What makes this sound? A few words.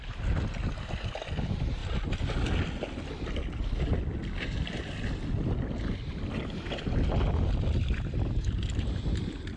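wind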